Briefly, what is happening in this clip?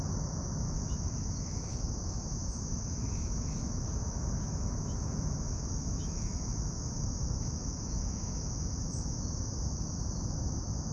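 Steady, unbroken high-pitched chorus of insects chirring, over a low, even background noise.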